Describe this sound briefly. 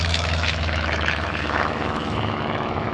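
Long-EZ light aircraft's pusher propeller and piston engine droning as it passes low.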